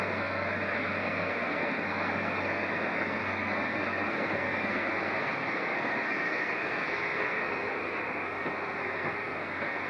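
InterCity 125 High Speed Train running into the platform: the diesel engine of the leading power car drawing past, then the coaches rolling by. A steady, unbroken noise with a low hum underneath.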